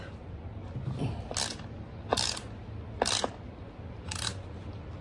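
Ratcheting wrench clicking in four short bursts, roughly a second apart, as it backs out the 13 mm bolts on the side cover of a BMW E36 differential.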